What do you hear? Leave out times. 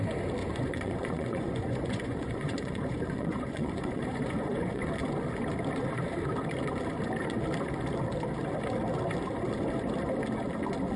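Underwater ambient noise picked up through a GoPro's waterproof housing: a steady muffled rumble with faint scattered clicks.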